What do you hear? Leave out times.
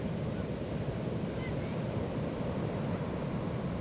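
Heavy North Sea surf from a strong swell breaking and washing ashore in a continuous, steady rumble.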